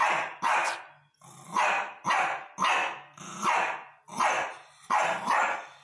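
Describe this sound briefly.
Shih tzu barking in a rapid string of sharp barks.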